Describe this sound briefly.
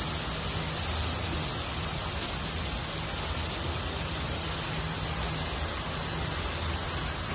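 Tall single-jet pond fountain, its water falling back onto the pond surface in a steady, unbroken hiss of splashing water.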